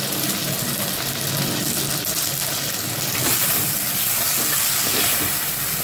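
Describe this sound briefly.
Drumstick pieces, onions and tomato sizzling in oil in a clay pot while a steel ladle stirs them, scraping and knocking against the pot now and then.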